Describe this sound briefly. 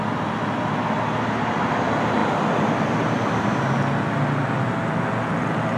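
Fire engine's diesel engine running steadily.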